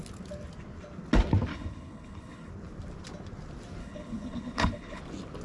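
Two sharp knocks about three and a half seconds apart, the first followed at once by a smaller second knock, over faint outdoor background.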